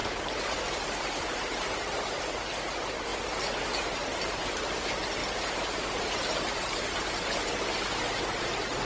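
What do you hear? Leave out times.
Heavy rain pouring down, with a steady hiss of drops and muddy runoff rushing over the street and pavement.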